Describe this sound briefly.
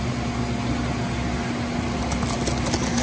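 Metal lathe running with a steady hum while a cutting tool turns a UHMW plastic cylinder, peeling off long stringy chips.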